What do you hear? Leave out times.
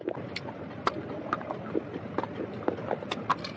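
Chewing and crunching baked clay: a rapid, irregular run of sharp crunches and crackles as pieces of small clay pots are bitten and ground between the teeth.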